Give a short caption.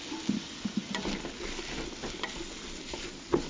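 Chopped onions and vegetables frying in a stainless steel stockpot on a propane camp stove: a few knocks as the pot is set down.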